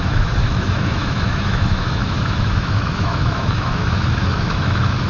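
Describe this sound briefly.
Wind buffeting the microphone: a steady, fluttering low rumble with a softer rushing hiss above it.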